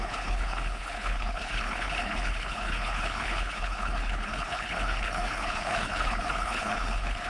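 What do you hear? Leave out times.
Car driving steadily at road speed: a constant rumble of engine, tyre and wind noise, heaviest in the deep lows.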